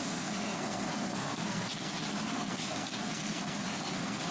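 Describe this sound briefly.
Steady hiss of a busy fast-food kitchen, like griddle or fryer sizzle, with aluminium foil crinkling as a burger is wrapped by hand.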